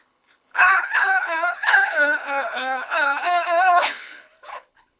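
A woman humming a tune without words, her pitch wavering and sliding, from about a second in until about four seconds in.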